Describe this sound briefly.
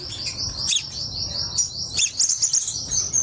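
Crimson sunbird singing.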